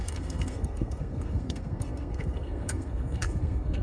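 Chewing a mouthful of glazed strawberry-filled donut close to the microphone, with scattered small crisp clicks from the crunchy sugar glaze.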